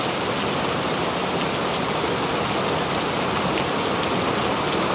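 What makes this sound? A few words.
rain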